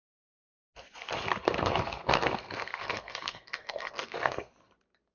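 Plastic shredded-cheese bag crinkling as it is handled and squeezed, starting about half a second in and stopping shortly before the end.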